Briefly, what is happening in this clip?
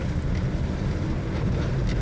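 Car interior road noise while driving: a steady low rumble of engine and tyres.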